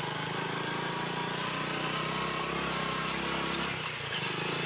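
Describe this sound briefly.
Honda Trail 125's air-cooled single-cylinder engine running under way on a test ride.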